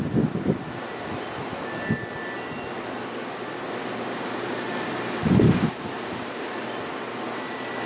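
High-pitched insects chirping in a steady, even pulse, with a brief low thump a little past halfway.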